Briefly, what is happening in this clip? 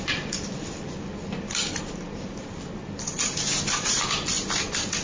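Scissors cutting through a paper sleeve pattern in a run of short snips.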